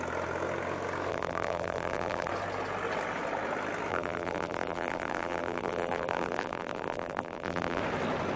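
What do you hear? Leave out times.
Diesel shunting locomotive (locotracteur) running under load as it hauls a rake of passenger coaches past, with the coaches' wheels rolling over the rails.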